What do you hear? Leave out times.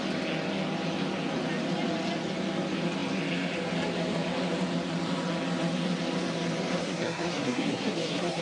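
A 1.5-litre class racing hydroplane's engine running flat out at high, steady revs as the boat speeds across the water, with a hiss of spray over it.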